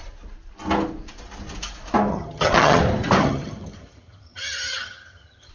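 Timber formwork being knocked loose and stripped: a few knocks, then a loud wooden clatter about two and a half seconds in that trails off. A short animal call is heard near the end.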